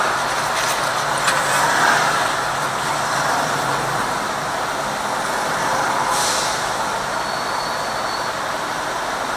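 Steady road and traffic noise heard from inside a moving car: tyre and engine noise with the sound of surrounding city traffic, and a short hiss about six and a half seconds in.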